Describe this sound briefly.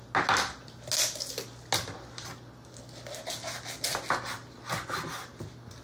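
Chef's knife cutting up a raw whole chicken on a wooden cutting board: irregular sharp knocks of the blade hitting the board as it goes through the joints.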